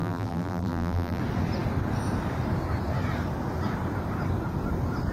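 Steady outdoor wash of distant surf and wind on a rooftop, with short bird calls now and then, a quick run of them about four to five seconds in.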